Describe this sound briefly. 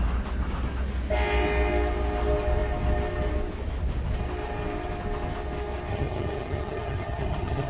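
Diesel locomotive horns sounding as passenger trains pass, over the low rumble of locomotives and rolling cars.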